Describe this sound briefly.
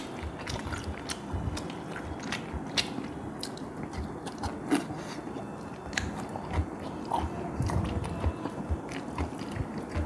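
Close-up chewing and wet mouth sounds of a man eating fish head soup by hand, with irregular soft smacks and occasional sharp clicks.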